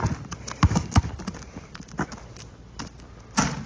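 Basketball bounced on an asphalt court: three sharp bounces in the first second or so, then a fainter one. A brief rushing noise comes near the end.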